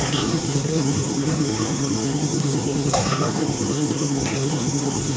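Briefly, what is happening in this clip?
Metal spoon clinking and scraping against a frying pan as food is stirred on a gas stove.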